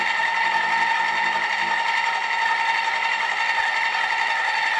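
Reber n°3 400 W electric motor base running a pasta-extruder attachment, a steady whine as the screw pushes durum-wheat dough through the die to form flat pasta ribbons.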